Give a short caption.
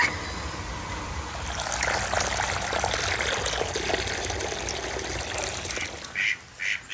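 Domestic mallard ducks quacking.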